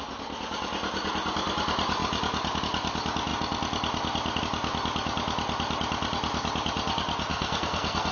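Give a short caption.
John Deere MC crawler's two-cylinder engine running steadily on its first run after being freed from a seizure, its valve cover off.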